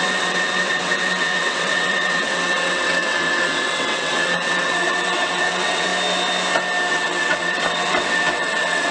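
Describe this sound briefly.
KitchenAid 300-watt Ultra Power stand mixer running steadily with its fruit/vegetable strainer attachment, a loud motor drone with a high whine, while whole tomatoes are pushed through it and pressed into puree.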